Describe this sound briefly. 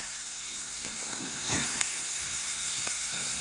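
Lego Technic 42009 Mobile Crane's small electric motor whirring through its plastic gearing, with clicking gears and a pitch that shifts a few times.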